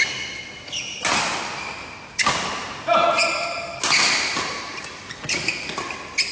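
Badminton rackets striking a shuttlecock during a doubles rally: sharp hits about once a second, each ringing on in a large hall, the loudest about three and a half seconds in.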